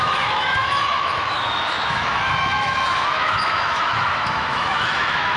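Busy gym during volleyball play: balls bouncing and being hit, many short squeaks of sneakers on the court floor, and a steady din of voices echoing in the hall.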